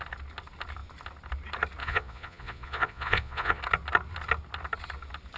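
Electric RC buggy driving over rough grass and dirt, picked up by its onboard action camera: irregular knocks and rattles from the chassis over a steady low hum.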